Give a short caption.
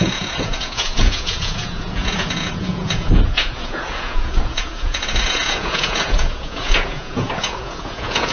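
Irregular knocks and thumps through the ceiling from someone stomping on the floor above.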